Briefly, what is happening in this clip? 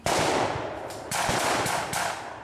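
Rifles firing blanks in a staged firefight: about five sharp shots at irregular intervals, each with a long echo.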